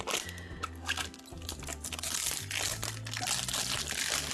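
Clear plastic wrapping crinkling as it is handled and pulled off a perfume box. The crackling comes thicker and louder in the second half.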